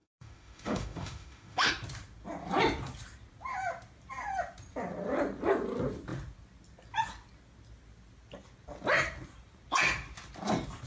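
Small puppy barking at its own reflection in a mirror: a string of short, sharp barks with pauses between, and a couple of higher, whiny yelps about three and a half seconds in.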